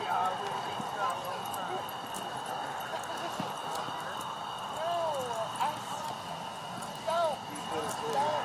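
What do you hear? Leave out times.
Horses' hooves on a soft dirt arena floor as they lope and turn, with indistinct voices and calls throughout and a steady high tone behind.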